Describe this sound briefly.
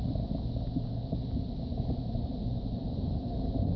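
Underwater river ambience: a steady low rumble and hum with scattered faint clicks and ticks.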